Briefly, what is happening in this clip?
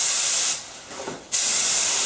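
Air-fed gravity-cup spray gun hissing as it sprays primer, in long passes broken by about seven short pauses where the trigger is let off.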